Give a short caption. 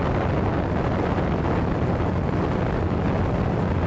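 Multirotor camera drone's propellers buzzing steadily, with rushing wind noise on the microphone.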